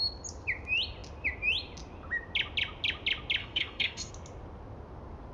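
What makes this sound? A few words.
nightingale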